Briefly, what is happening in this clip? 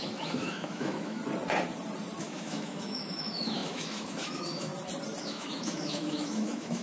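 Paneer being rubbed over a stainless-steel hand grater.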